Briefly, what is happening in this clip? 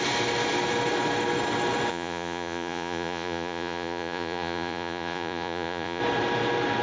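British Rail Class 92 electric locomotive standing with its pantograph raised, its onboard machinery humming steadily with several fixed whining tones.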